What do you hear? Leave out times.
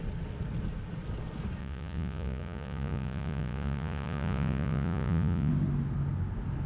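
Wind buffeting the microphone of a camera on a moving bicycle, over the steady rumble of tyres rolling on asphalt.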